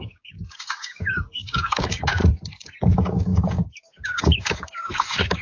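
Three-week-old quail chirping amid rapid clicking and tapping from their beaks and feet on the feeder and floor.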